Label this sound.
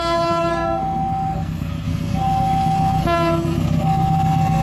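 train horn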